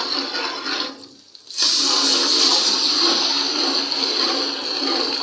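Hot desi ghee sizzling as soaked semolina is stirred into it with a metal spatula. The sizzle dips away briefly about a second in, then comes back louder and hissier.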